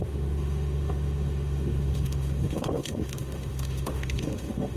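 A few sharp metallic clicks and scrapes as a hive tool prises a staple out of the wooden lid of a bee package, the loudest just before three seconds in, over a steady low hum.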